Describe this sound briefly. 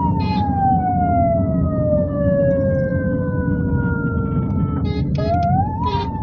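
Steady road and engine noise from inside a moving vehicle, with a few light clicks.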